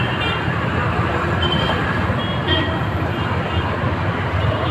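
Steady traffic noise from a busy city road, with a few brief high beeps of vehicle horns.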